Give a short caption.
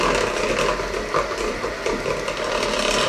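Electric hand mixer running, its steady motor whine under the irregular scrape and clatter of the metal beaters churning a liquid mixture against the sides of a stainless steel bowl.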